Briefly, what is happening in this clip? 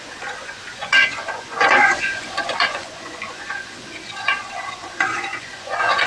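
Metal spoon stirring a thin, liquid yeast starter in an enamel bowl.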